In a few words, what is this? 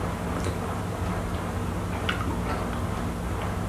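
eating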